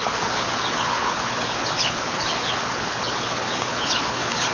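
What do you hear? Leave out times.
Outdoor nature ambience: a steady background hiss with many short, high chirps from small birds scattered irregularly throughout.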